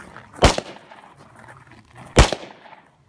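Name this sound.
gunshot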